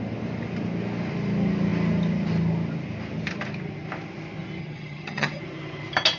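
A steady low mechanical hum, swelling for a second or so about one and a half seconds in, with a handful of sharp metallic clicks in the second half, the loudest near the end, as small metal parts of an opened refrigerator compressor are handled and fitted.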